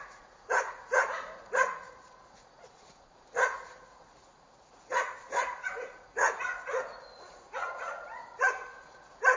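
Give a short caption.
Jämthunds (Swedish elkhounds) barking in short, sharp barks.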